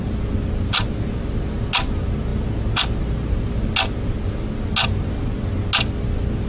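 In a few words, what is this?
clock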